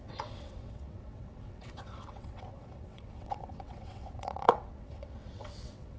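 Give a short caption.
A person eating seafood close to the phone's microphone: chewing and crunching.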